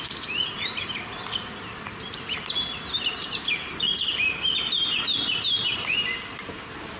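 Songbirds twittering faintly: quick runs of short, high chirps, some sliding in pitch, start about a second in and go on until near the end, with a few light clicks among them.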